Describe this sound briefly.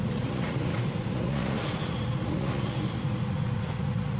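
Can-Am Maverick X3's turbocharged three-cylinder engine running steadily.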